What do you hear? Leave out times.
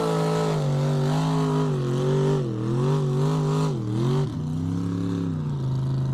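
Mega truck engine running hard under load while pulling a weight sled. Its pitch holds steady.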